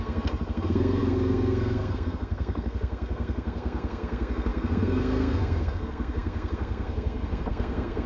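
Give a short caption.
Suzuki DR-Z400SM's single-cylinder four-stroke engine running as the motorcycle is ridden, revving up and down several times.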